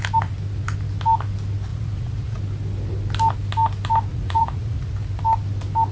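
Nokia 3410 keypad tones: eight short beeps at one pitch, each with the soft click of a key press, as the scroll keys step through the phone's menu, over a faint steady low hum.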